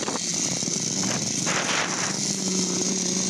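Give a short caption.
Zip line trolley pulleys whirring along the steel cable, a steady rushing buzz mixed with wind on the phone's microphone, with a low tone that slides about as the rider slows on the approach.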